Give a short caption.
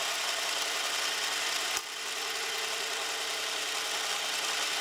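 Keystone A-7 16 mm movie camera's spring-wound clockwork motor running.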